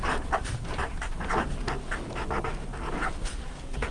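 Felt-tip marker writing on a paper pad: a faint run of short, scratchy strokes, several a second, as words are written out.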